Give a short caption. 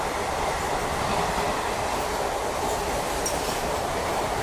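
Indian Railways express coaches running past at speed on the near track: a steady, loud rush of wheels and air with the clickety-clack of wheels over rail joints.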